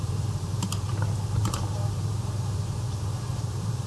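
A few faint, scattered clicks from a computer keyboard and mouse being worked, over a steady low hum.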